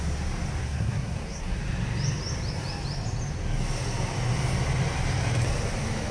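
Outdoor background: a steady low rumble, with a small bird chirping a quick run of short rising notes about two seconds in.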